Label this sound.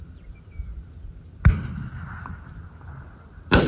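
rifle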